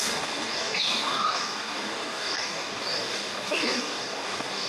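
A small bird chirping repeatedly, short high calls about twice a second, over a steady hiss of outdoor background noise.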